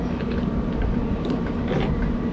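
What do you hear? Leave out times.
Hands handling and fitting the plastic parts of a backpack sprayer's manual pump lever.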